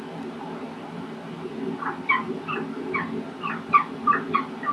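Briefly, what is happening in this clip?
Peregrine falcon calling.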